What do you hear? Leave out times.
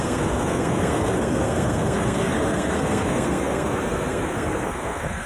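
Ocean surf breaking and washing up a sandy beach, a steady rushing noise that swells and ebbs slightly.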